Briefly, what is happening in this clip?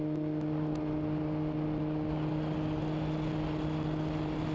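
Multiplex EasyStar II's electric motor and pusher propeller running in flight, a steady buzzing hum.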